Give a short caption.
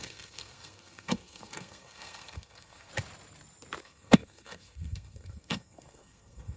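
Chopping: a blade striking wood, a series of separate, unevenly spaced sharp strikes.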